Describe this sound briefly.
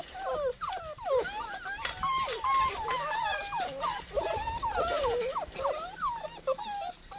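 A litter of puppies whining together, many overlapping whines sliding up and down in pitch: begging to be fed.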